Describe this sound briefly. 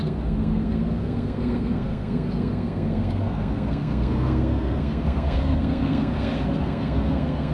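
Tractor diesel engine running steadily under load while pulling a four-furrow mounted reversible plough through the soil.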